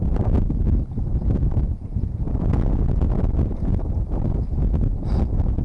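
Wind buffeting the microphone: a steady, low rumble.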